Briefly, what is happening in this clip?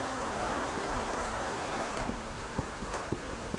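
Rain falling: a steady hiss of rain.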